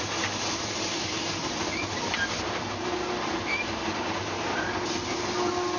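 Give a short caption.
Riding behind Peckett No.1438 steam locomotive: wheels rumbling and clattering over the rails, with steam hissing, frequent clanks and a few short high wheel squeals.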